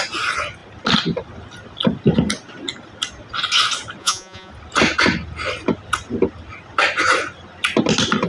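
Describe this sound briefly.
A person sucking cooked freshwater snails (bisukol) out of their shells: repeated short, sharp slurps at irregular intervals, with chewing in between.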